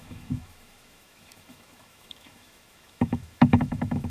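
Kayak paddling: paddle strokes splashing and dripping close to the hull, with a louder burst of quick splashes and knocks about three seconds in.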